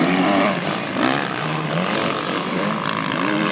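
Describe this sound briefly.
Several motocross bikes racing on a dirt track, their engines revving up and down over and over as the riders accelerate, shift and back off, the pitches overlapping.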